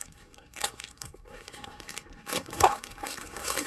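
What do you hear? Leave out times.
Clear cellophane shrink-wrap crinkling and tearing as it is worked off a trading card box.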